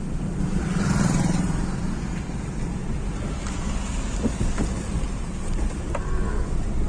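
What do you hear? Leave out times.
Steady engine and tyre road noise inside a Maruti Swift Dzire driving on a highway, swelling and fading a few times as other vehicles pass.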